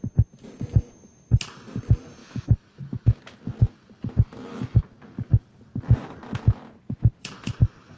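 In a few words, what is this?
heartbeat pulse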